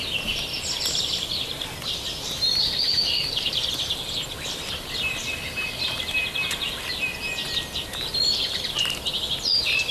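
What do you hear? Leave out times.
Several small birds singing and chirping, with many short, varied calls and trills overlapping throughout, over a steady low background noise.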